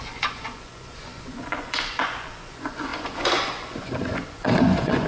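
Scattered metal clicks and taps of a wrench working fine-thread bolts out of a tractor radiator's top tank, with a few louder clanks near the end.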